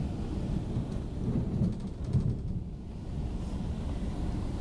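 Cabin running noise of an MTR Tung Chung Line K-stock (Rotem) electric train under way: a steady low rumble of wheels on rail and running gear, with a few faint ticks in the middle.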